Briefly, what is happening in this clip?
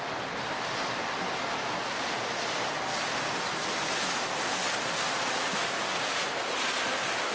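Steady rushing and splashing of river water churned by passing boats' wakes and propeller wash, mixed with wind on the microphone.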